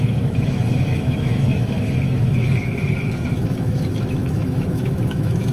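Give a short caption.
A steady low hum.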